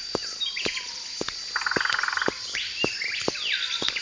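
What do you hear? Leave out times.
Frogs calling.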